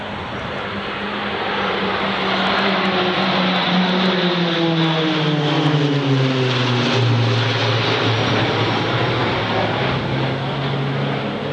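A formation of four RAAF Roulettes Pilatus PC-9/A turboprop trainers flying past overhead. The propeller drone builds to its loudest about halfway through, then drops in pitch as the aircraft pass and move away.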